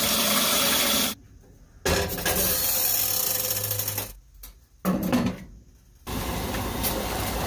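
Tap water running into a metal cooking pot, stopping abruptly a little over a second in. About five seconds in there is a brief clatter as a glass lid is set on the pot, and then a steady low hiss.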